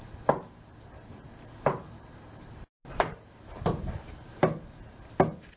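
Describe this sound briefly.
Knife chopping on a cutting board over a wooden table.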